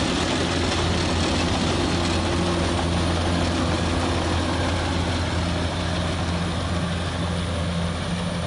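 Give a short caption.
Kubota DC-70 combine harvester's diesel engine and threshing gear running steadily as it cuts rice, with a steady low hum under a broad mechanical rush.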